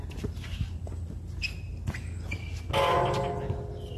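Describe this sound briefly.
Basketball bouncing and being dribbled on an outdoor asphalt court, heard as sharp, irregular thuds, with players' footsteps in between.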